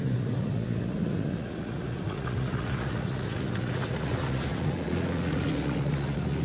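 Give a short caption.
Off-road SUV engines running at low speed as the 4x4s crawl one after another through ruts and mud.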